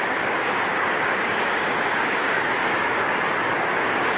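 Loud, steady hiss of noise with no changes, an even rushing sound as loud as the speech around it: static-like interference on the recording.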